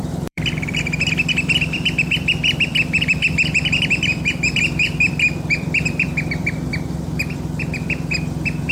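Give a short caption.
A steady low hum throughout.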